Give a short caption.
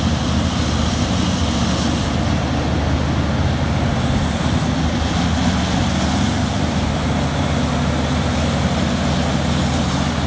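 Terex RH170 front shovel mining excavator's engine running steadily with a loud, even drone while the shovel digs into the face and swings.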